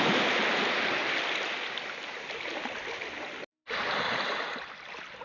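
Small waves lapping and washing up onto a sandy beach, a steady hiss of water that cuts out briefly about two-thirds through and comes back quieter.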